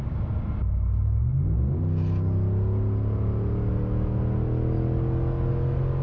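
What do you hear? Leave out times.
Ram 1500's Hemi V8 running with a loud, steady exhaust note.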